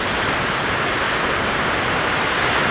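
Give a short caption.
Gentle surf of a calm sea breaking far out beyond wide low-tide sand flats.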